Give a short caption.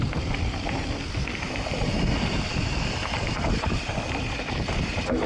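Wind buffeting the microphone over the rumble and rattle of a Trek Fuel mountain bike riding fast down a dirt trail, with scattered knocks from bumps.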